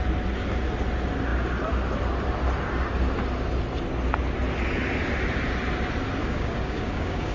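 City street traffic: a constant low rumble, with vehicles passing that swell and fade twice.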